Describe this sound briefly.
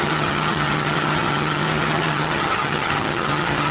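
Race car engine at racing speed, heard from inside the cockpit: very loud and constant, its pitch rising and falling as the driver lifts and gets back on the throttle.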